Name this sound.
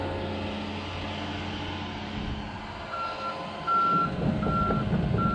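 excavator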